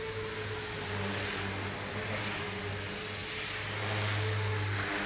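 Align T-Rex 450 electric RC helicopter running: a steady hum of its motor and spinning rotor, a little louder between about three and a half and four and a half seconds in.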